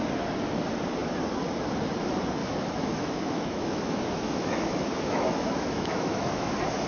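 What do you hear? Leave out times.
A steady rushing and rattling from a water-chute ride: water running down the chute and the ride's train moving along its steel track, with faint voices underneath.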